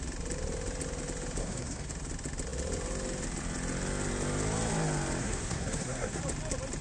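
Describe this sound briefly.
Trials motorcycle engine running at low revs, the revs rising and falling repeatedly as it is ridden over rocky ground.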